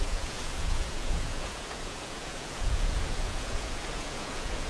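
A steady rush of water poured and splashing over the wet skin of a large hanging stingray as it is washed, with a low rumble that comes and goes.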